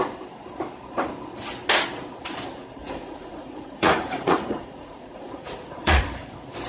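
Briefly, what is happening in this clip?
Knocks and clicks of kitchen things being handled at a counter: a string of sharp separate strikes.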